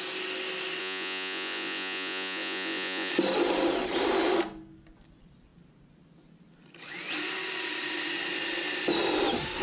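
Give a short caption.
Cordless drill with a center drill bit boring holes in a steel ammo can.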